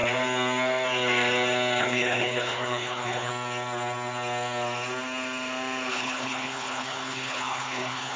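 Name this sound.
power tool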